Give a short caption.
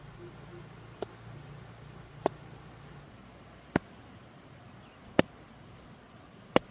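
A rock striking the top of a bamboo stake, driving it into a streambed.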